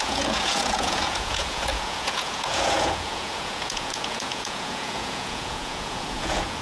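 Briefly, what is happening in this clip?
Rustling and crackling of a plastic seedling cell tray being handled, with scattered sharp clicks, as Swiss chard seedlings are worked out of their cells.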